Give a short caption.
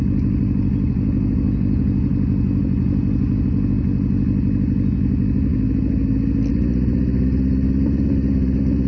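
1977 Honda CB400 Four's air-cooled inline-four engine idling steadily.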